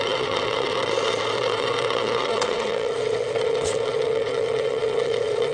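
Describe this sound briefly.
Hobart stand mixer running steadily, its dough hook turning flour, water, yeast and honey in the steel bowl for the first brief mix that brings the dough together.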